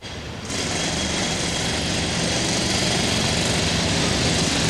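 Steady street noise with a low engine-like rumble under an even hiss, starting suddenly about a second in after a brief dropout.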